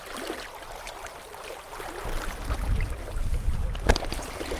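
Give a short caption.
Steady rush of flowing river water.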